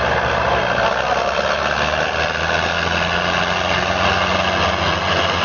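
Diesel engines of two farm tractors running hard under heavy load in a tug-of-war, a steady low drone that shifts pitch slightly about half a second in.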